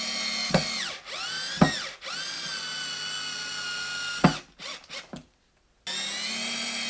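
Small cordless drill-driver driving screws through pre-drilled holes in a drawer front to fix it temporarily to the drawer box: the motor whines in several short runs, its pitch sagging as a screw bites. There are sharp clicks between runs, and another steady run starts near the end.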